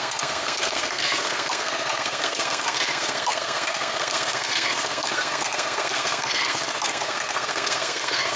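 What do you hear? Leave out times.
Small engine of a walk-behind tobacco transplanter running steadily.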